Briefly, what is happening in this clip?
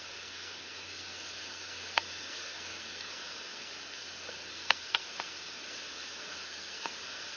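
Steady faint hiss with about seven scattered sharp snaps and clicks as a black bear walks in and feeds at a log-covered bait pile.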